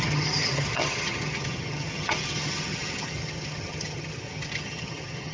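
Butter sizzling faintly in a non-stick frying pan under slices of bread as they toast, slowly fading. Two sharp knocks from the plastic spatula against the pan, about a second in and again just over a second later.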